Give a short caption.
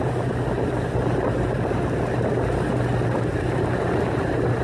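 A boat engine drones steadily while under way, over water rushing and churning in a ship's wake.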